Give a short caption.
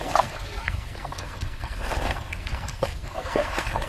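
Water splashing and sloshing in irregular swishes as a person wades through shallow muddy pond water, over a steady low rumble of wind on the microphone.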